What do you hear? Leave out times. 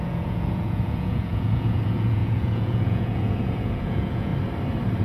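Light aircraft's piston engine and propeller running steadily at takeoff power as the plane rolls down the runway and lifts off.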